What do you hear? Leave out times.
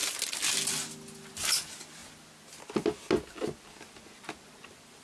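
Plastic shrink-wrap crinkling and tearing as it is slit with scissors and peeled off a cardboard marker box, with scattered light clicks and taps from handling the box.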